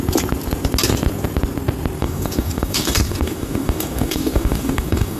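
Water boiling in a stainless steel pot used to blanch duck pieces, with many irregular pops and crackles from the bubbles.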